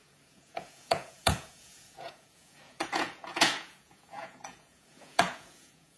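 Handling noise on a hobby workbench: a model locomotive body and small tools being picked up, tapped and set down, giving a string of about nine short knocks and clicks over roughly five seconds.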